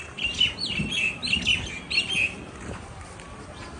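A bird chirping: a quick run of short, repeated notes for the first two and a half seconds, then stopping.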